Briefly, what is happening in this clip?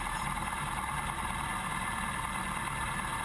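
Piper J3 Cub's Continental C-90 four-cylinder air-cooled engine running steadily at low taxi power.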